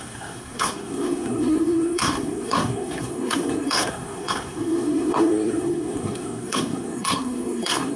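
Metal spatula knocking and scraping against a steel wok while stirring a simmering chicken and vegetable soup: about a dozen sharp clinks at irregular intervals.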